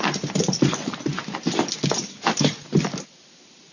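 A dog making short vocal sounds, about three or four a second, as it reacts to red laser-projector dots. The sounds cut off suddenly about three seconds in.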